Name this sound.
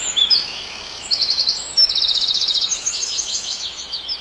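songbird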